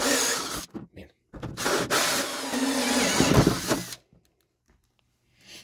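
Power drill spinning a hole saw through a plastic dash panel. It runs in bursts with short stops in between, then stops about four seconds in. The saw melts through the plastic more than it cuts it, a sign of a poor hole saw.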